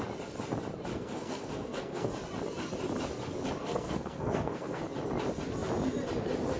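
Steam train running, heard from an open carriage window: a steady, loud rush of running noise with irregular clicks and knocks throughout.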